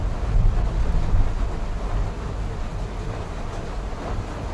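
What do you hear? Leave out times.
Steady low rumbling hiss as egg curry cooks and is stirred with a ladle in an aluminium kadai on a gas stove.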